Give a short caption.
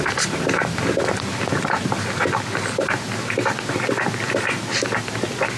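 Newborn Bull Pei puppies suckling at their mother's teats.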